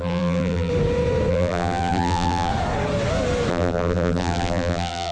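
FPV quadcopter's brushless motors whining, the pitch rising and falling with the throttle, over wind rumble on the onboard GoPro's microphone.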